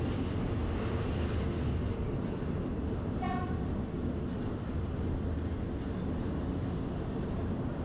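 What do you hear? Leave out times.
Passenger train running steadily on the rails with a continuous rumble.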